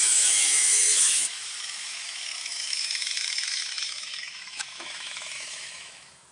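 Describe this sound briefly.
Porter-Cable angle grinder cutting into rusted sheet steel of the lower door pillar. The motor runs loud under load.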